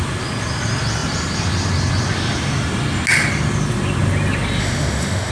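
A single sharp click about three seconds in, over a low steady rumble.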